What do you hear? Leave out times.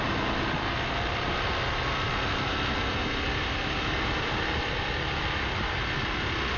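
Motorcycle engine running while riding in traffic, with a steady wind rumble over the camera's microphone.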